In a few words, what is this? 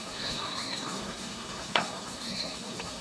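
spoon and pot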